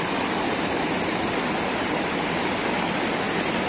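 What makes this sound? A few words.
waterfall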